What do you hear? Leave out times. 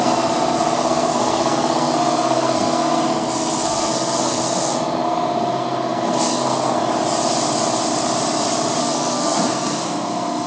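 Steady machine drone: several constant tones with a hiss over them, running unchanged.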